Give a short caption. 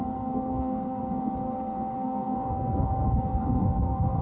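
MIG welding on steel.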